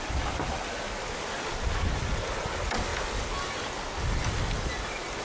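Shallow mountain river running over a stony bed: a steady rushing hiss, with gusts of wind rumbling on the microphone and one sharp click about two and a half seconds in.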